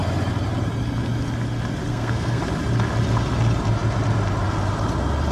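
Police car engine running steadily as the car drives in: a low rumble with tyre noise over a dirt road.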